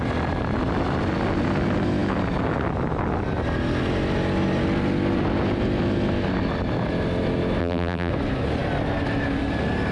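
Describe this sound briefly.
ATV engine running as the quad rides along a dirt trail.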